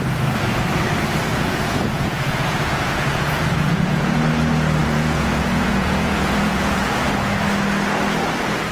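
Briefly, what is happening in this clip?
Wind noise on the microphone over street traffic.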